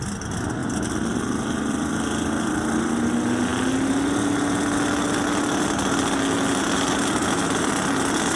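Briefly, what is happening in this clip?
Drag-race V8s in two Pro Outlaw 632 doorslammers at the starting line.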